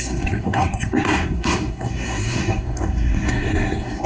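Close-miked chewing with a few sharp clicks and scrapes of a plastic fork against a plastic takeout tray, the loudest click just over a second in.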